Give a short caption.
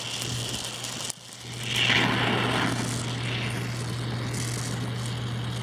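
Oxy-acetylene welding torch burning a neutral flame, hissing steadily as it melts a puddle in thin steel, over a steady low hum.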